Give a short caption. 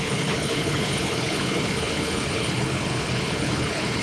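Boeing 787 airliner's jet engines running on the ramp: a steady roar with a thin high whine.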